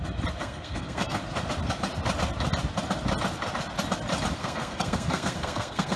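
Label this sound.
train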